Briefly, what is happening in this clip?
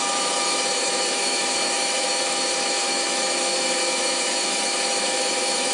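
Metal lathe running under a facing cut, its carbide tool working across a large metal plate: a steady mechanical whine with several constant tones over an even hiss.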